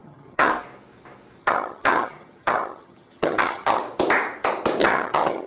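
A slow clap by a small group of men. Single hand claps come about a second apart at first, then from about three seconds in more hands join and the clapping speeds up.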